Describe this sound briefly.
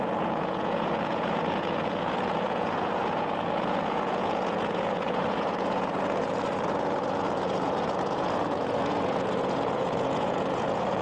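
Funny car drag racing engine, a supercharged V8, running loud and continuously.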